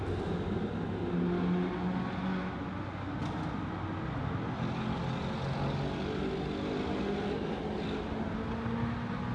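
Car engines running steadily at cruising speed through a road tunnel, heard from inside a car, with tyre and road roar echoing off the tunnel walls. The engine tone wavers slightly in pitch.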